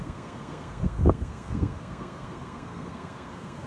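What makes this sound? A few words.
wind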